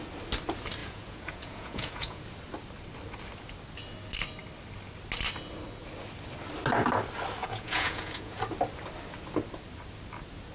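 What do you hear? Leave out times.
Irregular sharp snips and clicks of hand tools working the ends of electrical wires, typical of stripping and crimping ferrules onto them.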